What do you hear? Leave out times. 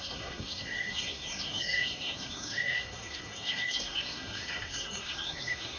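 Several birds chirping and singing.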